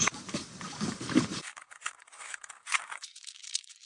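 Gloved hands rubbing a cloth over a plexiglass window, giving irregular scratchy rustles and small clicks that thin out after about a second and a half.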